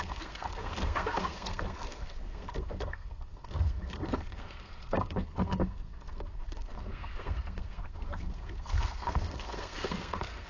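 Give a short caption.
Wind noise on the camera microphone with water against a kayak hull.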